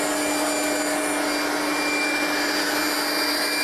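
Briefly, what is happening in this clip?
Trifo Lucy robot vacuum cleaner starting a cleaning run on medium suction.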